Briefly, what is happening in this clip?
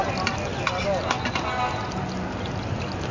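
Metal spatula and turner clicking and scraping against a large shallow steel pan as chopped squid fries in oil.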